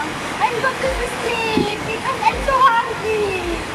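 A voice talking or singing indistinctly in short broken phrases over a steady rushing noise.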